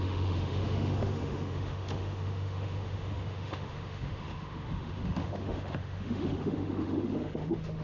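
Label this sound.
boat engine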